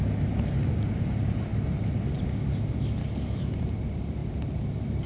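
Car engine idling steadily with a low hum, and a few faint bird chirps later on.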